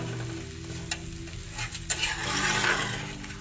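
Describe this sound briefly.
Steel spatula stirring a freshly watered potato-and-pea curry gravy in a kadai on a gas stove, with steady sizzling and a few sharp taps of the spatula against the pan.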